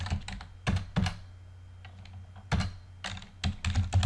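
Computer keyboard keystrokes clicking in short runs as a word is typed, with a pause of about a second in the middle.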